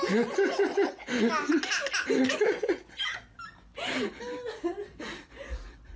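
A baby laughing in quick bursts of giggles, which thin out and grow quieter in the second half.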